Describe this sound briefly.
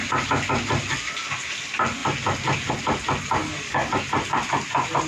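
Kitchen knife chopping ivy gourds on a wooden cutting board.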